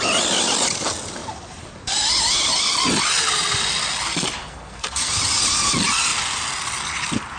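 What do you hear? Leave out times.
Brushless electric 1:10 RC buggy driving hard: the motor's high whine rises and falls in bursts with the throttle, over tyre noise.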